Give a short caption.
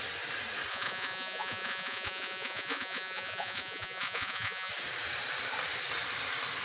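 Handheld shower head spraying water over a Daewoo Matiz radiator's clogged core fins and running into a bathtub: a steady hiss of running water, flushing dirt out of the radiator.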